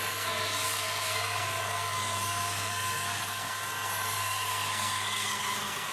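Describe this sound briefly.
Kubota DC70 Plus rice combine harvester running under load as it cuts and threshes lodged rice. Its diesel engine and threshing machinery run steadily, with a steady high whine over the engine hum.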